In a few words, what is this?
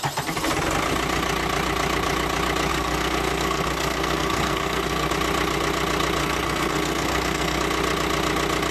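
tractor engine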